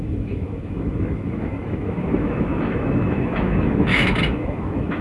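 Passenger train running along the track, heard from the side of a moving coach: a steady rumble of wheels on rails that grows a little louder. A brief hiss comes about four seconds in.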